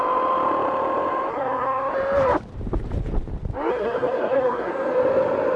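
Greenworks Pro 80V brushless cordless chainsaw whining at a steady high speed as its chain cuts through a log. The motor winds down and stops about two and a half seconds in, then spins back up about a second later and runs steadily through the next cut.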